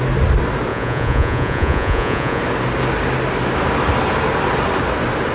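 Steady background hum with a low hiss, with a few faint low knocks in the first second.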